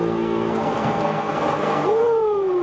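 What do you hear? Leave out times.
Engine of a utility cart running steadily.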